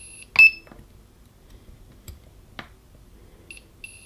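Portable battery spot welder welding nickel strip onto 18650 lithium cells: short high beeps as the probes touch, then a sharp loud snap of the weld pulse. This happens twice, about half a second in and again at the very end. The welds are not going through the thick nickel strip.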